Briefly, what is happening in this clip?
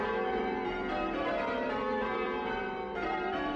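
A ring of English church bells rung full circle by hand ropes, struck one after another in rows, each row stepping down from the highest bell to the lowest.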